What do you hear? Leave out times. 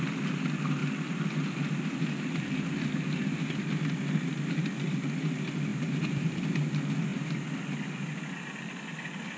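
OO gauge model train running along the track: a steady mechanical hum of motor and wheels.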